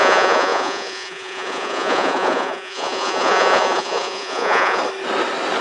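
Aircraft cabin noise through a phone microphone: a steady low hum under a rushing hiss that swells and fades roughly every second.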